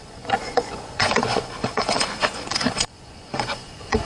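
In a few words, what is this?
rustling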